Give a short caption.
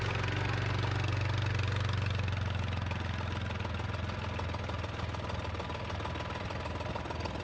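Valmet 500 tractor's diesel engine running steadily after a long winter standstill.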